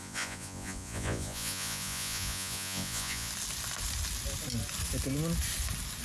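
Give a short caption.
Whole tilapia sizzling on a gas grill, with a few sharp clicks of metal tongs and spatula against the grill.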